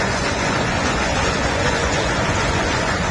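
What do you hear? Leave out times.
Heavy rain pouring steadily onto flooded streets, a dense, even hiss.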